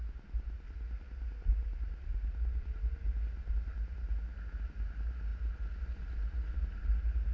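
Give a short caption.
Wind buffeting the microphone of a camera riding along a road: a constant gusty low rumble, with a faint steady whine underneath.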